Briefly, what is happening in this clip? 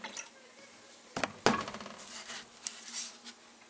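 Kitchen utensils clacking and clinking: a metal measuring spoon, bottles and a small ceramic bowl handled on a steel worktop while seasonings are measured.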